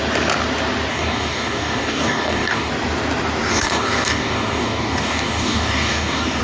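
A plastic DVD case is handled and clicked open, with one sharp snap about four seconds in and a few lighter clicks around it. A steady hum runs underneath.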